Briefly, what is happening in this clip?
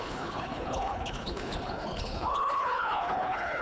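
Badminton rallies on several courts in a large hall: rackets hitting shuttlecocks with many sharp clicks, and court shoes squeaking in short rising and falling chirps, over many voices echoing in the hall.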